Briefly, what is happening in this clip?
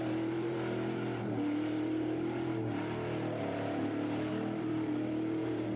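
Pickup truck engine held at high revs under load as the truck pushes through a mud pit.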